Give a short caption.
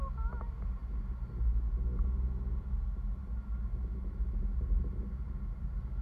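Wind rumbling steadily on the microphone of a camera carried aloft on a parasail rig.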